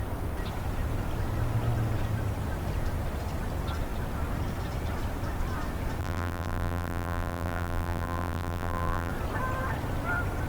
Soundscapes > Nature
morning geese - black river - 01.18.26
Canada geese fly overhead near the black river in the morning. Littlerock, Washington Recorded with Zoom H6 XY mic